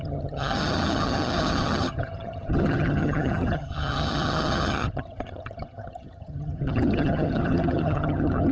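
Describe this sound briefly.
Scuba diver breathing through a regulator: hissing inhalations alternate with loud bursts of exhaled bubbles, several breath cycles in a row.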